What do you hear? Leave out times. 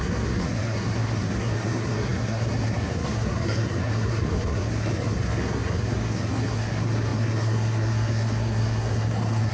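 Engine running steadily at one speed: a strong, even low hum that holds its pitch throughout.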